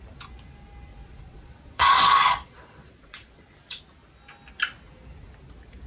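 A woman's loud, breathy sigh about two seconds in, lasting about half a second, with a few faint mouth clicks scattered around it.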